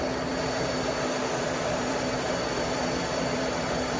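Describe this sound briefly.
Akira Seiki Performa V4 CNC vertical machining center running, its spindle turning at moderate speed: a steady mechanical hum with a thin, high, steady tone over it. The seller says the spindle is in very good condition.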